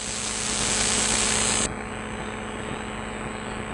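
Steady hiss and electrical mains hum from an open microphone line, with no one speaking; the hiss loses its upper, brighter part about two seconds in.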